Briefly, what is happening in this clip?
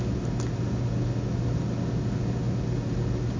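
Roco HO scale class 212 model diesel switch engine backing slowly along the track: a steady motor and wheel hum.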